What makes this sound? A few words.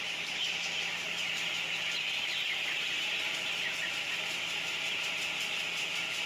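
chickens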